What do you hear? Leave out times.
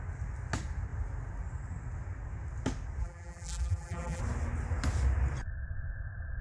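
Thrown knives striking a tree trunk.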